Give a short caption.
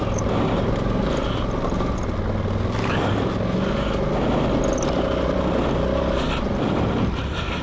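Honda Africa Twin adventure motorcycle's parallel-twin engine running at low, fairly steady revs as the bike picks its way down a rough, overgrown dirt track, with frequent short knocks and scrapes over it.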